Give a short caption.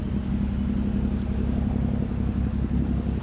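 Inboard engine of a passing work boat running steadily, a loud, low, even drone with its wake washing alongside.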